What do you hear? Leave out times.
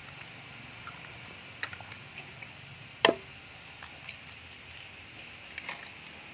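Duck eggs being cracked.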